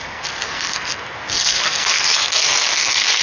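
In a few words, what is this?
fabric rustling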